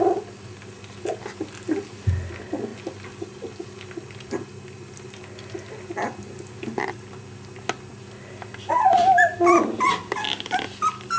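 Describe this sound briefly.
Dogs whimpering and yipping in short, loud, rising-and-falling cries.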